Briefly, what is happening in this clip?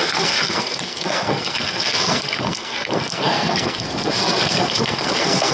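Mountain bike rattling and clattering downhill over stones and roots, with a constant run of small knocks and wind rushing over the microphone.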